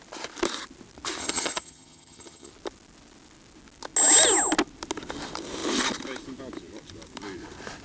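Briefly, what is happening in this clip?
Close handling noise on a foam RC plane's onboard camera microphone: fingers rubbing, scraping and tapping on the camera and airframe in irregular crackling bursts.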